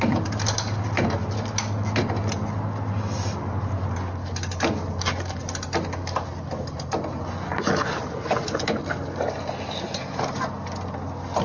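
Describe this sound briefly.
Ratchet wrench clicking and metal tools clinking in irregular bursts as the ball-joint castle nut of a front lower control arm is tightened and torqued, over a low steady hum.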